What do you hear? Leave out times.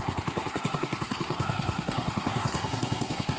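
Small air-cooled 4 HP Mitsubishi petrol engine running with a steady, rapid putter. It is belt-driving a car supercharger that serves as the air blower of a seafood oxygen aerator.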